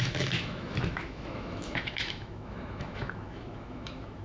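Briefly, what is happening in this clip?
Irregular clicks and taps of small hard plastic and metal parts and hand tools being handled while suspension links are screwed onto an RC crawler chassis.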